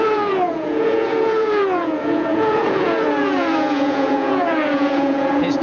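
IRL Indy cars' V8 engines at full speed, passing one after another. Each engine note drops in pitch as the car goes by, so the sweeps overlap.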